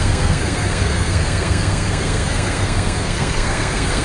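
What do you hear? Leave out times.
Steady rushing of the Coban Rondo waterfall and its water, an even roar with no break.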